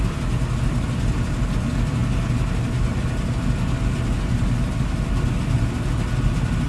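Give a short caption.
Combine harvester running while harvesting, heard from inside the cab as a steady low drone with a faint whine above it.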